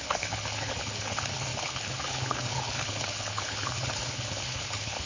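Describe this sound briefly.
Onion curry gravy simmering in a metal kadai, bubbling steadily with many small pops, over a low steady hum.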